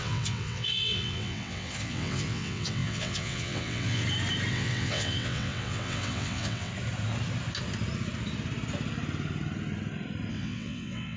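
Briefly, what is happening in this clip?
Scattered sharp clicks and taps of a screwdriver and wiring being handled at a motorcycle's starter relay, over a steady low rumble of vehicle traffic.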